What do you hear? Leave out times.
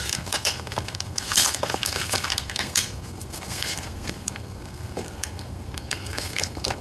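Handling sounds of a tape measure and a headset strap being moved about.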